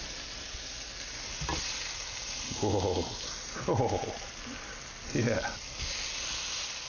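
Filet mignon steaks and mushrooms sizzling steadily on a cast iron grill plate over an induction cooktop, with a brief click about one and a half seconds in as metal tongs handle the steaks.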